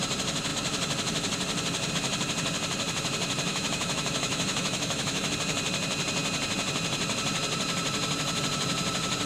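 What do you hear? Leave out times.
Bell 47 helicopter in flight, heard from on board: its piston engine and rotor run steadily as a loud, even noise with a few high, steady whining tones over it.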